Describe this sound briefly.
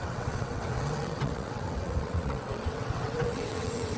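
Heavy demolition machinery working: a steady engine rumble with a constant whine over it, and repeated clatter and cracking of material being broken.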